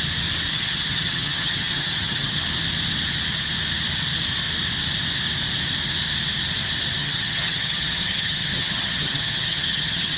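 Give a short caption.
Steady forest insect chorus, a constant high-pitched buzzing drone, over a steady low hum.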